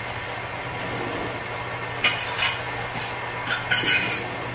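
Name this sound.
stand mixer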